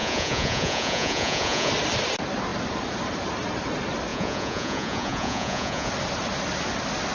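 Steady rushing noise of a heavy rainstorm, which changes abruptly about two seconds in to the continuous rush of fast-flowing brown floodwater in a swollen river.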